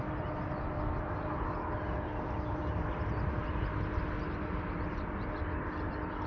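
Steady outdoor background rumble with a constant low hum running through it, and a few faint high ticks in the second half.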